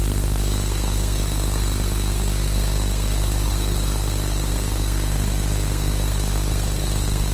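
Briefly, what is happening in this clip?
Steady low electrical hum and hiss with two faint high whines, unchanging throughout and with no other sound.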